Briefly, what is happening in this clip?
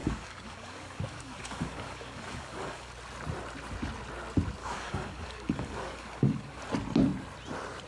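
Water lapping and trickling against a small boat's hull on calm water, with scattered soft knocks.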